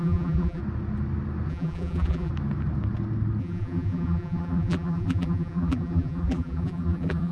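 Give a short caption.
Car engine and tyre noise heard from inside the cabin while driving on a wet road.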